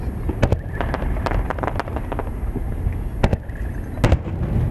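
Aerial firework shells bursting in quick succession: a string of sharp bangs and crackles over a continuous low rumble, the loudest reports about three and a half and four and a quarter seconds in.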